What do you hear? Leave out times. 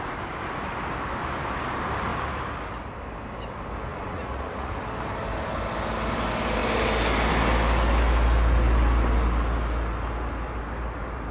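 Cars driving on a wet road: steady tyre and engine traffic noise.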